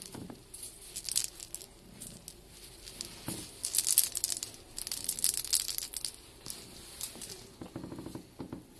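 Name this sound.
cat toy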